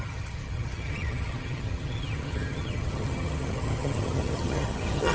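Outdoor ambience: a steady low rumble with a few short bird chirps in the first half, and a brief buzzy, horn-like toot about five seconds in.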